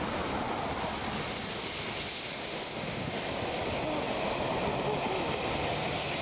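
Steam locomotive 60163 Tornado, a three-cylinder Peppercorn A1 Pacific, passing with its train of coaches: a steady rushing noise of the engine and the coaches rolling along the track.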